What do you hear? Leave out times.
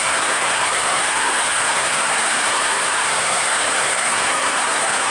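Heavy rain pouring down steadily onto a concrete platform and track ballast, a dense even hiss that does not change.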